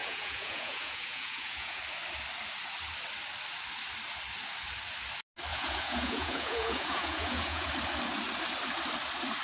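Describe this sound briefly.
Shallow stream running and splashing over mossy rocks in small cascades, a steady rush of water.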